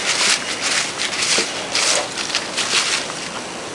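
A hand stirring through a cloth cap full of cut paper slips, the slips rustling in several short bursts.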